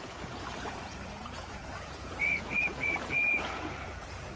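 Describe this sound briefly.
Small waves lapping gently on a sandy shore.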